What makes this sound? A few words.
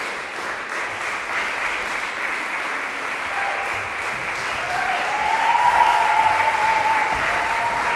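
audience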